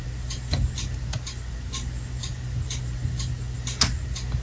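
Schneider cuckoo clock's pendulum movement ticking faintly and steadily, about two ticks a second, over a low steady hum.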